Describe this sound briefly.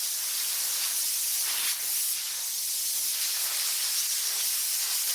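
Steam-cleaning gun hissing as it blasts a jet of pressurized steam, almost without a break.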